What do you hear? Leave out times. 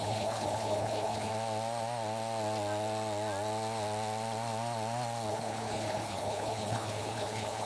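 CY50 folding mini tiller's small petrol engine running hard as its four rotary tines churn through soil and weeds.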